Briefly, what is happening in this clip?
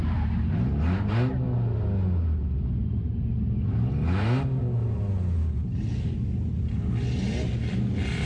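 Nissan enduro race car's engine heard from inside the cabin, running at steady high revs.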